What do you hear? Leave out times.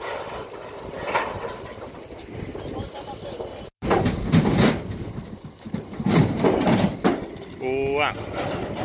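Heifers being unloaded from a cattle truck trailer: irregular knocks and bumps of hooves on the trailer floor and gate, with people's voices calling.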